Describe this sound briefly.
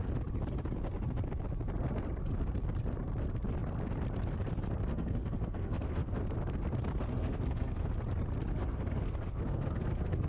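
Steady, loud wind buffeting the microphone on a bass boat running at wide-open throttle at 60 to 75 mph, over the rush of water along the hull and a Mercury Pro XS outboard running at about 5,700 rpm.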